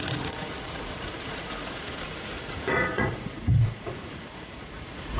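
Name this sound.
frying pan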